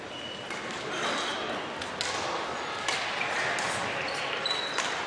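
Echoing sports-hall ambience between badminton rallies: voices, short high squeaks of shoes on the court floor and a few sharp knocks.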